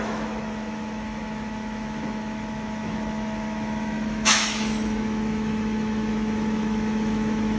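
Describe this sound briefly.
A metal lathe runs with a steady hum as a spiral-flute tap cuts a thread into a 316 stainless steel nut blank in the chuck.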